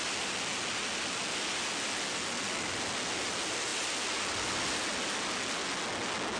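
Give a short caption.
Freefall wind rushing over the camera microphone of a skydiver in freefall.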